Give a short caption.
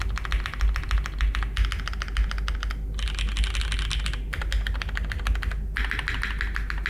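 Fast typing on a plateless Geonworks W1-AT mechanical keyboard with lubed and filmed Cherry MX Hyperglide Brown switches and CRP R4 dye-subbed PBT keycaps.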